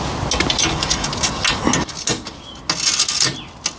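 Glass being fitted into an aluminium greenhouse door frame by hand: a handful of separate sharp clicks and taps, the loudest about two seconds in.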